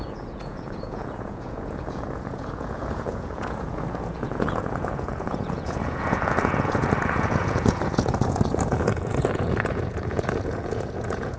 Berlin: Vermessungspunkt Friedelstraße / Maybachufer - Klangvermessung Kreuzkölln ::: 03.02.2012 ::: 10:25